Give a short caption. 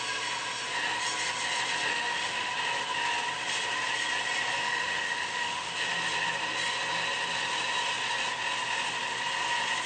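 Bandsaw cutting through a thick block of maple.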